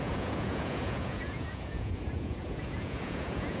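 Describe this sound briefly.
Small waves breaking and washing up a sandy beach, the surf swelling and easing in a continuous rush, with wind rumbling on the microphone.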